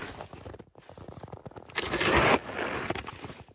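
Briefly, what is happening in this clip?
Snow shovel strokes: the blade cutting into and scraping through crusty snow with a crunching scrape, several separate strokes with pauses between.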